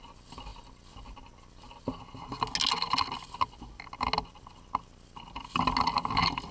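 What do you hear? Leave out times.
Rustling and scraping of dry brush and branches brushing past the rifle as the player pushes through undergrowth, with footsteps on crusted snow and dead leaves.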